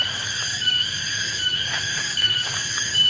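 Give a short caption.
Forest insect chorus: several layers of steady high-pitched buzzing and trilling.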